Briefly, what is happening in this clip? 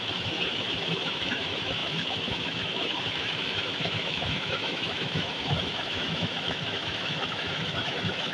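Steady rush of water gushing from a tube-well pump's outlet pipe and splashing into a brick tank, with a low engine-like rumble underneath.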